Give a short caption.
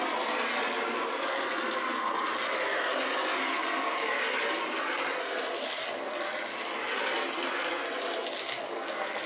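Small model locomotive, a Bachmann HOn30 Rusty, running on N-gauge track: its electric motor and wheels make a steady whirring rattle.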